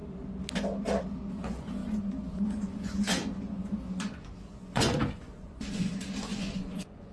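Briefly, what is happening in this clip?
Irregular knocks and clatter of bakery work over a steady low hum.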